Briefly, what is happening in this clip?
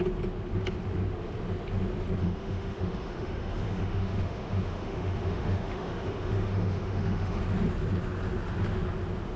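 Steady rolling rumble of a bicycle ride on a paved street: tyre and frame noise carried through the mount.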